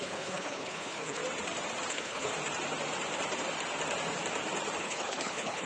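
Steady background hubbub of a busy exhibition hall: an even wash of noise with a faint murmur of distant voices, no single sound standing out.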